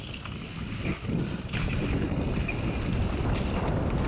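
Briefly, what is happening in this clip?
Wind rushing over an action camera's microphone as a downhill mountain bike rolls fast down a dirt trail. It grows louder as the bike picks up speed.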